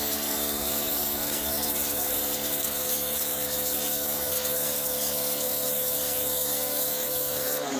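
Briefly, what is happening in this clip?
Ryobi electric pressure washer running, its motor-driven pump humming steadily under the hiss of the water jet on concrete.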